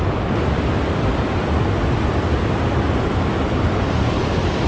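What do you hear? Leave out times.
A steady, even rushing noise with no change in level.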